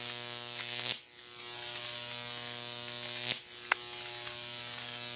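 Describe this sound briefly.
Jacob's ladder arc, fed by a 15,000-volt neon sign transformer, buzzing and hissing over a steady electrical hum.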